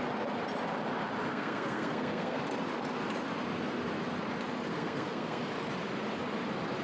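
Steady city traffic noise: a continuous rumble of vehicles with a faint hum, no single event standing out.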